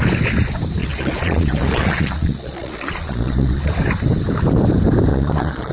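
Wind buffeting a phone's microphone: an uneven, gusting low rumble that eases briefly about two and a half seconds in.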